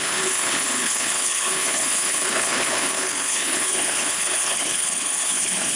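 Cordless 12V drill running steadily in high gear, boring a 10 mm carbide masonry bit into a solid cement block, with a faint high whine over the bit grinding.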